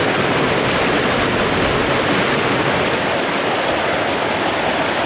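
Mountain stream rushing over rocks: a steady, even sound of flowing water.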